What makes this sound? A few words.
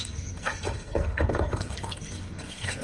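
sanding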